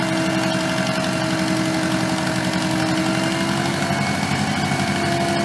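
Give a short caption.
Case 530CK tractor-backhoe's engine running at a steady speed while the backhoe boom and bucket are worked.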